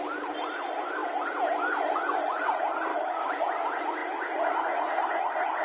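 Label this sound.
siren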